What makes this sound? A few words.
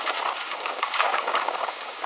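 hide scraping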